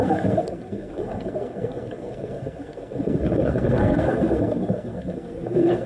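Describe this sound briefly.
Scuba diver's regulator underwater.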